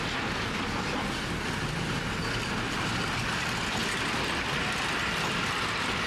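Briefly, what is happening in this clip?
APSRTC Pallevelugu bus's diesel engine running with a steady low hum and road noise as the bus drives close by.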